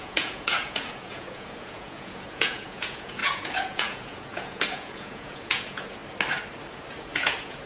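A spoon scraping and knocking against the inside of a plastic bowl as it is stirred, in short irregular strokes about one or two a second.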